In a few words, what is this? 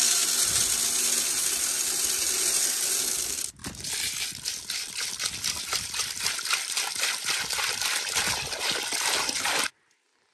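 pouring grains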